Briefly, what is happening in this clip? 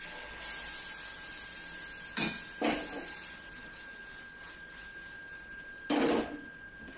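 Utensils clinking and knocking against metal grill pans and a glass batter bowl.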